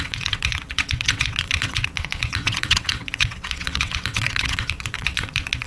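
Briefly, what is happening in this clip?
Continuous fast typing on an aluminium XOX70 mechanical keyboard with plate foam and TX stabilisers.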